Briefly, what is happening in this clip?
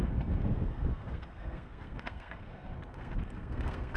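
Wind buffeting the microphone of a helmet-mounted camera on a downhill mountain bike at speed, a steady low rumble that swells and eases, with scattered sharp clicks and rattles from the bike running over the rough dirt trail.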